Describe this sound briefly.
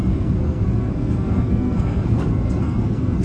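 Steady low cabin rumble of a Boeing 777-300ER taxiing, with a constant hum from its GE90 engines.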